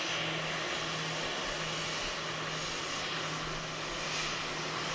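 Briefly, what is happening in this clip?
Jet engines of an Airbus A321-211, CFM56 turbofans, running at low power as the airliner taxis slowly on the runway.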